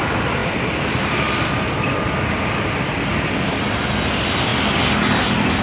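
Steady outdoor hum of distant vehicles, with no single sound standing out.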